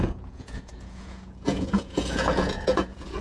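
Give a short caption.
Irregular metallic clinks, knocks and scrapes as the oil sump of a Vauxhall Corsa's 1.4 A14XER engine is pried and wrenched loose with hand tools while two small hidden bolts still hold it in place.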